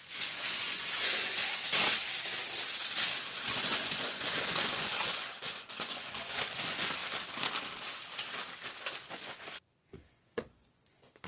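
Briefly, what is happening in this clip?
Aluminium foil crinkling and crumpling as it is torn off the roll and scrunched into a hat around the head, in a dense run of crackles.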